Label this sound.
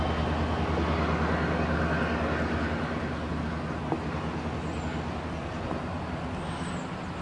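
train and cars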